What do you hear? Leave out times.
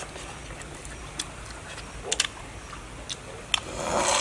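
People eating and drinking: short wet clicks and smacks of chewing and biting, with a few slurps from a bowl.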